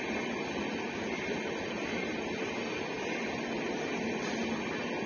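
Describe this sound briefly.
Passenger train of LHB coaches rolling past on the line beside the platform: a steady, even rumble and rush of wheels on rail, with a few faint clicks.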